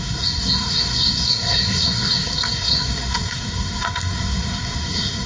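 Low, steady rumble of an approaching diesel locomotive still some way off, with a bird calling in quick repeated high chirps during the first half. A few sharp clicks come near the middle, the loudest about three and a half seconds in.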